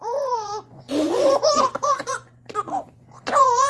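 A baby laughing in several short, high-pitched squealing bursts, the loudest one near the end.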